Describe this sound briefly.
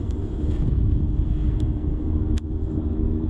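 Steady rumble of road traffic crossing the bridge overhead.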